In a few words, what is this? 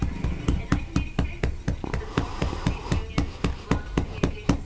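tapping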